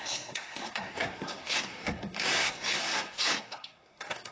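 Cordless DeWalt driver with a socket extension, run in short, irregular bursts on a bolt under the car.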